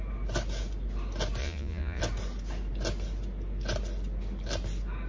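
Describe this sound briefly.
Knife cutting fine crosswise scores into ikan puput on a cutting board before frying: sharp, irregular clicks of the blade.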